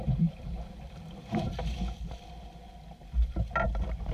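Water sloshing and slapping against a small outrigger boat's hull, with wind buffeting the microphone. Two short, sharp knocks or splashes stand out, about one and a half seconds in and near the end.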